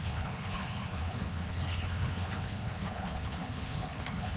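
Steady high-pitched chorus of insects, swelling briefly now and then. A sharp click comes about four seconds in, and a couple of short faint calls near the end.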